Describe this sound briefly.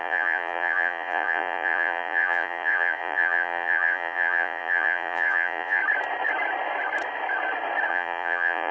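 Amateur radio transceiver giving out receiver static.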